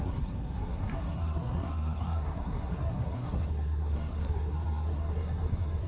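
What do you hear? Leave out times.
Steady low rumble of wind buffeting the camera's microphone, with a few faint clicks.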